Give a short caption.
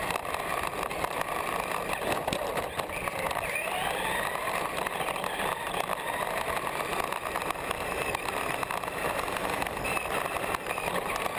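Radio-controlled car's motor whining as it drives along the asphalt, over a steady hiss of wheel and road noise; the whine rises in pitch a few times as the car speeds up.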